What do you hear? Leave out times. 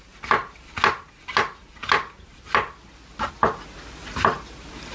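Chef's knife chopping vegetables on a wooden cutting board, dicing Korean zucchini and mushrooms.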